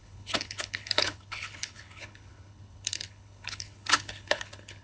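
Stiff clear plastic blister packaging being handled and turned in the hands: faint, scattered clicks and crackles of the plastic, in small clusters about a second apart.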